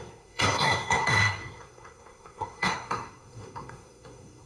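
Metal box grater scraping and clinking against a ceramic plate as soft smoked provola is rubbed over it: a cluster of strokes about half a second in and another near three seconds, then faint ticks. The cheese is too soft to grate.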